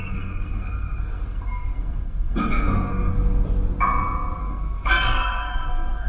coat rack, ambient, xylophone-like sounds
Tallinn, Estonia, 20 April